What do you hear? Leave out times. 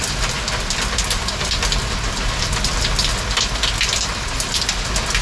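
Heavy rain pouring down steadily and pattering on hard surfaces, with many sharp drop ticks.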